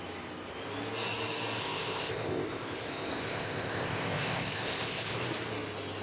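Haas TL-15 CNC lathe turning a metal bar: a steady spindle hum under a hissing cutting noise as the tool works the part, with louder stretches of high hiss about a second in and again near five seconds.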